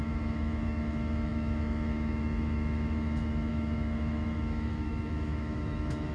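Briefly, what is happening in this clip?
CFM56 turbofan on an Airbus A319 at climb power, heard in the cabin beside the engine: a steady loud drone carrying the fan's buzzsaw, many steady tones stacked over a deep rumble.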